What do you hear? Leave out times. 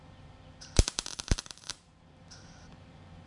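MIG welder tack-welding a sheet-metal rust-repair patch onto a truck's windshield pillar.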